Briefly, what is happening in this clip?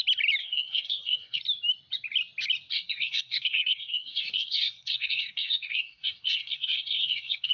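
Sooty-headed bulbul (kutilang) calling in a rapid, unbroken stream of chattering chirps: an excited call used as a lure to draw in wild bulbuls.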